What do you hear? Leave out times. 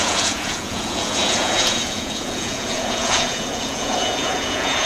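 Twin turbofan engines of a Cessna 680 Citation Sovereign business jet during its landing rollout.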